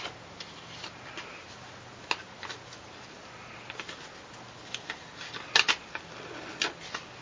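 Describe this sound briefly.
Contact paper being handled as its backing is peeled off.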